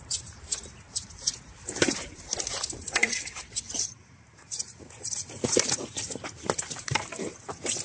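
Quick, irregular clicks and scuffs of two padded fighters sparring with a wooden stick and a shield: footsteps on the running track and light knocks. There is a brief lull just before halfway.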